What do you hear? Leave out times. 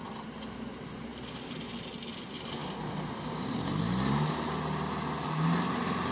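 Engines of farm machinery running steadily.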